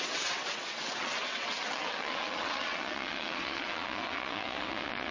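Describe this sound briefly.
Twin-engine Boeing F/A-18 Hornet fighter jets flying overhead just after takeoff.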